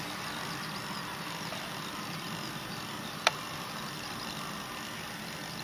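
Steady outdoor background rumble, with faint high chirps and a single sharp click about three seconds in.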